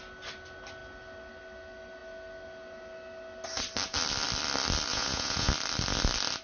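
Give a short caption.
Arccaptain MIG 200 welder arc crackling as it welds a motorcycle exhaust catalyst casing back together, in three runs.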